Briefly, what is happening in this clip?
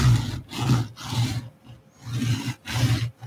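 Fingers rubbing and pressing a plastic straightedge along rows of resin diamond-painting drills on the canvas.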